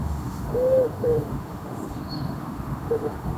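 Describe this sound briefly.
Wood pigeon cooing faintly.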